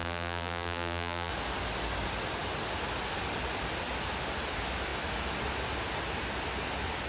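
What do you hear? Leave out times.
Steady rushing of water cascading down the walls of the 9/11 Memorial reflecting pool into the basin, a continuous waterfall sound.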